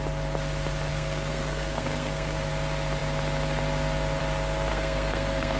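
Steady electrical hum with faint hiss on an old film soundtrack, with a few faint clicks.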